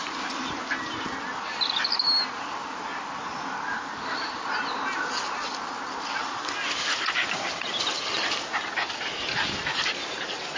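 Patterdale terrier cross puppy playing with a rubber ball on grass: a short, high-pitched squeak about one and a half seconds in, then a run of sharp clicks and rustles around six and a half to seven and a half seconds in as it mouths the ball.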